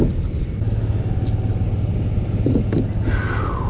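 Plastic fishing kayak hull dragged over dry dirt and grass, a steady low rumbling scrape.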